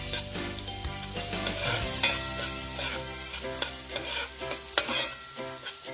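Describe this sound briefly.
Chopped onions sizzling in hot butter and oil in a pot while a metal spoon stirs them, clicking and scraping against the pot.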